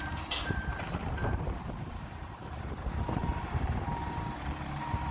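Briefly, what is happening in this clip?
Bobcat E26 mini excavator's diesel engine running as the machine tracks and swings.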